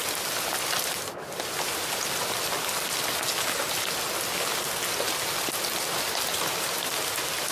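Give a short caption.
Gentle, steady rain: an even hiss with many scattered drop ticks.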